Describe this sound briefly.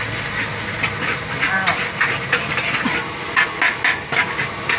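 Metal spatula clanking and scraping against a wok as rice is stir-fried over a gas burner, with a steady sizzling hiss underneath. The clanks come irregularly.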